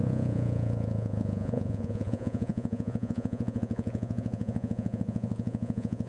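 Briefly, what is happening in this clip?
Yamaha motorcycle engine running under the rider as the bike slows in traffic.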